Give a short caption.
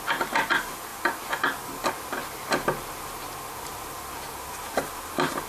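Scattered small clicks and taps of a precision screwdriver and loose tiny screws being handled, in irregular clusters.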